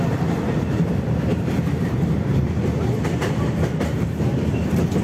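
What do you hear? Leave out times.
Tatra T3E tram running along the track between stops: a steady rumble of wheels on rails, with scattered short clicks.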